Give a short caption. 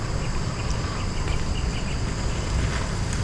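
Outdoor ambience: a steady low rumble under a thin, even high-pitched insect drone.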